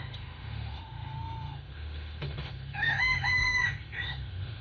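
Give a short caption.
A rooster crowing.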